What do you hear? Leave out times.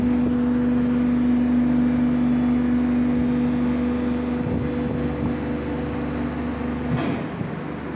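Steady hum of blow-moulding machinery running.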